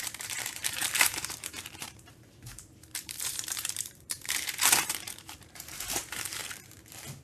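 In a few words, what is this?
card pack wrapper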